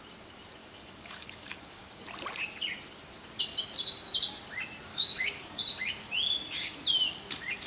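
Songbirds chirping: quick high notes, many falling in pitch, starting about a second in and growing busier.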